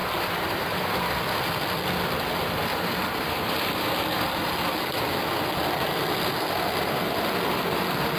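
OO gauge model steam locomotive and coaches running along the track: a steady rushing of the electric motor and wheels on the rails, growing a little louder in the second half as the train comes close.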